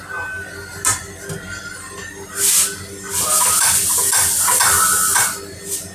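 Spatula scraping and tapping against a frying pan while pancakes fry, with a cluster of sharp clicks and scrapes in the second half.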